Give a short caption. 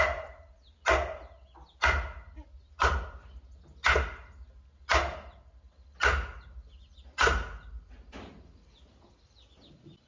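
Wooden mallet knocking a timber tie beam's notched end onto a round wooden post, seating the joint tight.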